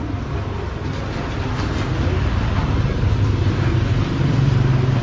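Steady low rumble of urban street traffic, slowly growing louder toward the end.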